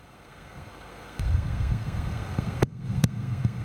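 Low rumbling noise of air buffeting a microphone, swelling about one and a half seconds in, with two sharp clicks near the end.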